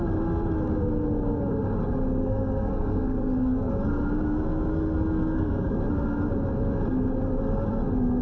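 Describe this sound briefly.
Restrictor-class micro sprint car's engine heard from inside the cockpit while racing on a dirt oval, with tyre and chassis rumble underneath. The engine pitch sags and climbs as speed changes through the laps.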